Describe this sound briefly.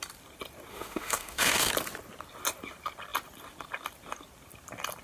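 Close-up eating sounds of a Subway sub sandwich with cheese-topped bread.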